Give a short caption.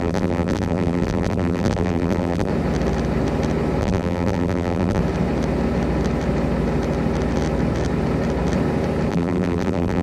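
Semi-truck diesel engines idling steadily, a constant low hum with a light, even clatter on top.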